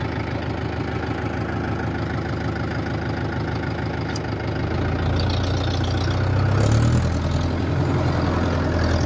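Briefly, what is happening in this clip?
Mahindra Yuvo tractor's diesel engine running with a steady knocking beat.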